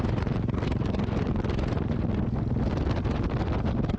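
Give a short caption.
Exhaust note of a Yamaha XT660X's single-cylinder four-stroke engine, heard close up at the exhaust, running steadily with only slight changes in engine speed.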